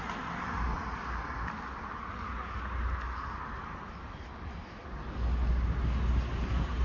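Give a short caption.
City street traffic: cars passing on the road.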